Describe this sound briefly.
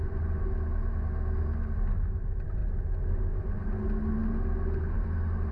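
An engine running steadily with a loud low rumble and a hum that comes and goes, typical of a vehicle running at a steady pace.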